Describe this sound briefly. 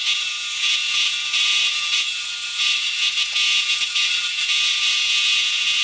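Homemade bench disc sander running, with a small piece of wood held against the spinning sanding disc: a steady high whir mixed with the scratch of abrasive on wood.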